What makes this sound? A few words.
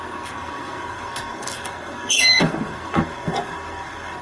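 heat press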